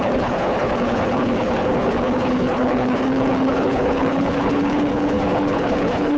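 Hammer beating the 1.4 mm steel barrel top in rapid, continuous strokes as it is sunk into a steelpan bowl. Underneath runs a steady ringing tone that slowly rises in pitch.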